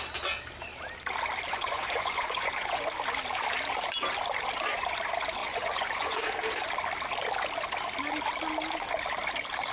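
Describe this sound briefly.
Shallow stream babbling and trickling over rocks, a dense steady rush of water.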